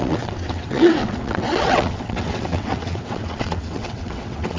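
Zipper on a fabric backpack pocket being pulled, with a rasp at the start and another about one to two seconds in, followed by softer handling of the bag.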